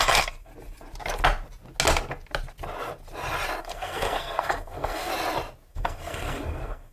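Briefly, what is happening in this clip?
A hard plastic Disney Cars Red fire truck toy and its accessories being handled.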